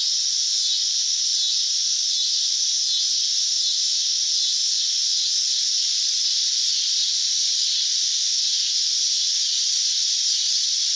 Soundscapes > Urban
AMBInsc Cicada Chorus Twilight Birds Insects Mid-August Kansas City Humid Usi Pro ORTF RambleRecordings
This is the sound of an early evening cicada chorus in Kansas City, Missouri. This was recorded on a Tuesday evening, around 19:00h in mid-August. While the cicadas dominate the sound, there are some bird sounds mixed in around #4:30. My mics are a pair of Uši Pros, mounted magnetically to the railing of a tall patio, about 1 meter apart and about 5 meters off the ground. The audio was lightly processed in Logic Pro, just to cut the lows and very slightly boost the mid-high frequencies where the cicadas were making the most noise. The weather was in the high 20s celsius, humid, still, and cloudless.
cicadas, twilight, insect, insects, field-recording, cicada, night, ambience, evening, summer, nature, birds, urban